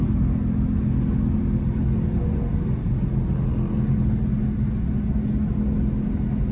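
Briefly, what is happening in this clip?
Car engine and road noise heard from inside the cabin: a steady drone while cruising at over 100 mph on the highway.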